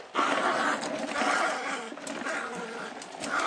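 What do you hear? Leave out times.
A small dog sniffing and breathing noisily in short, uneven rushes as it noses at a plastic toy, with a few light clicks.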